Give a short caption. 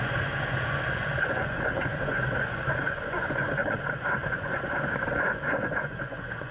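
Jeep Wrangler JKU Rubicon driving, heard from a camera mounted low under the front suspension: a steady mix of engine, tyre and wind noise.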